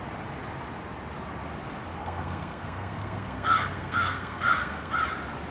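An animal calling four times in quick succession, about half a second apart, starting about three and a half seconds in.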